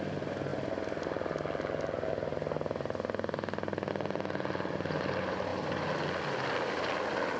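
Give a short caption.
NH90 military helicopter flying overhead.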